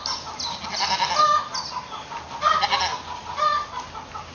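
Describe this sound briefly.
Farmyard animals calling.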